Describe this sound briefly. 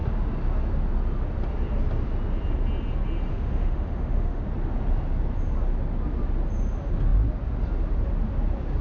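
Steady city traffic noise from cars and buses, heard from a moving car.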